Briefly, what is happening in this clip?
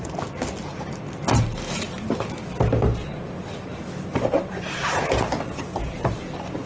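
Gloved hands handling small cardboard trading-card boxes.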